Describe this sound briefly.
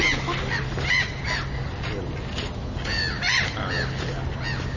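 Geese honking.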